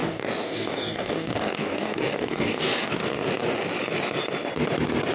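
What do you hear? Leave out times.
Many fireworks and firecrackers going off at once all around: a continuous din of bangs and crackling, with short high whistles now and then.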